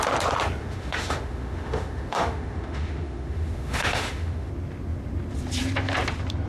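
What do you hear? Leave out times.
Paper rustling as the pages of a file are handled and turned: a string of short, separate rustles, about seven.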